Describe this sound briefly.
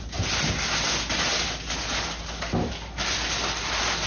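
Plastic packaging bags crinkling and rustling as blender parts are unwrapped and lifted out of a cardboard box, with several hard plastic knocks.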